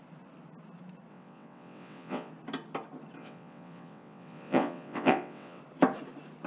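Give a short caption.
Irregular clinks, taps and scrapes of hand tools working on scrap metal.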